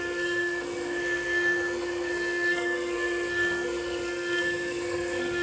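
Spindle of a 4-axis CNC wood router running at constant speed with a steady whine while a thin cutter machines the edge of a fibreboard panel.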